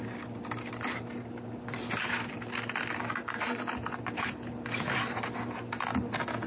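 Scissors cutting through a sheet of white card along a marked line: a faint run of short, irregular snips.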